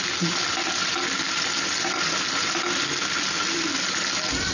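Chicken pieces shallow-frying in hot oil in a nonstick pan over high heat, sizzling steadily, with a few light taps and scrapes of a slotted spatula turning them.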